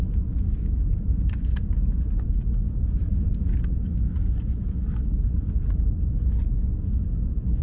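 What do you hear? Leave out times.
Steady low rumble inside the cabin of a moving Shinkansen bullet train, with scattered crinkles and rustles of plastic wrap and a bamboo-sheath wrapper being handled and opened.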